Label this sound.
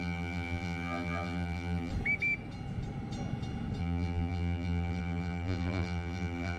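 miniature train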